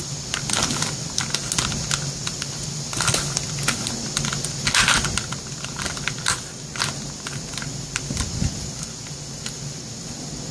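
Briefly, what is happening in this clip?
Plastic layers of a 4-layer Super Square twisty puzzle clicking and clacking as it is turned by hand, in irregular runs of small clicks with a few louder snaps.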